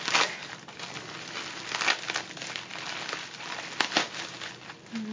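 Plastic bubble wrap crinkling and crackling as it is pulled open by hand, with sharper crackles now and then. Near the end a woman starts humming.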